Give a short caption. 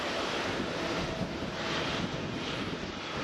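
United Airlines Boeing 787 taxiing, its jet engines running at low taxi power.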